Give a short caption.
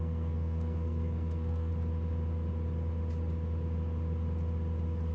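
Bobcat skid steer's diesel engine running at a steady speed, heard from inside its cab: a loud, unchanging low hum with a steady whine above it.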